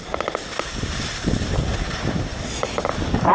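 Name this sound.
skis on snow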